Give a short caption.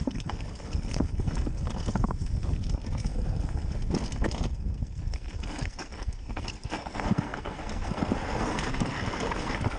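Mountain bike riding down a rough trail: tyres on dirt and rock, with the frame and chain rattling in quick knocks over the bumps.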